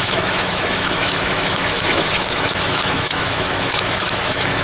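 Small knife blade scraping and shaving the fibrous husk of a roasted coconut, short irregular strokes about three a second.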